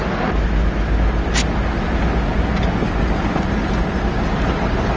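Vehicle driving along a dirt bush track: a steady engine and road rumble, with a single sharp click about one and a half seconds in.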